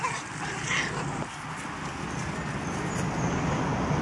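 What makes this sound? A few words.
puppy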